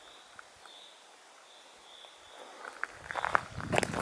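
Footsteps of a hiker walking on a forest path. They start about three seconds in and grow louder. Before them it is nearly quiet apart from a faint, repeated high chirping.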